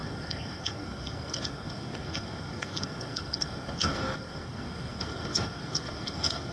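Metal spoon stirring a chili dipping sauce in a cut-glass bowl, with scattered light clinks of spoon against glass; the sharpest clink comes a little past halfway.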